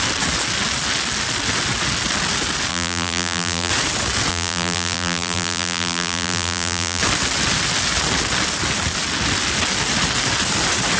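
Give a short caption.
Wind rushing past a car driving at highway speed, a steady even hiss with no change in level.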